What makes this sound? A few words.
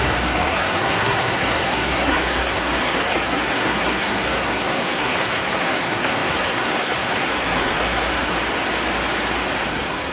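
river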